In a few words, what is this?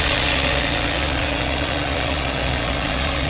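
skid steer engine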